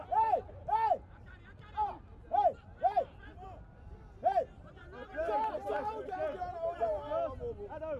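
Men's voices shouting short calls across a football pitch: a string of single shouts, then several voices calling at once from about five and a half seconds in.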